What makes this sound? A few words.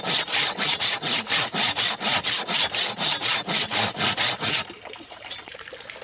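saw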